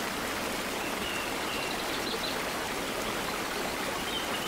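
Low, steady hiss of the recording's background noise, with a few faint, short high chirps.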